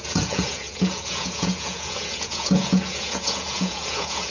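Kitchen tap running steadily into a steel bowl of purslane in a stainless sink, with hands swishing and rinsing the leaves in the water.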